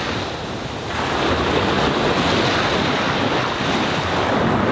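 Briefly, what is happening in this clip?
Ocean waves lapping a sandy shore: a continuous rush of surf that swells and eases.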